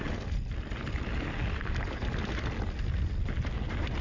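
Mountain bike descending a gravel singletrack at speed, heard from a bike-riding action camera: wind rumble on the microphone over the steady crunch of tyres on loose dirt, with small clicks and rattles from the bike.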